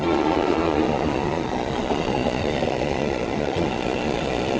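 Amtrak passenger cars rolling past at speed: a steady rumble and rush of wheels on rail, with a brief humming tone in the first second.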